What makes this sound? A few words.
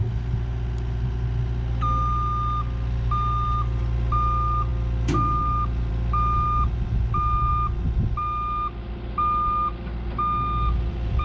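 track loader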